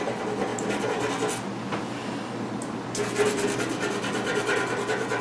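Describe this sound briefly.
Coloured pencil rubbing lightly on paper in quick back-and-forth strokes, laying down a smooth layer of background colour with hardly any pressure.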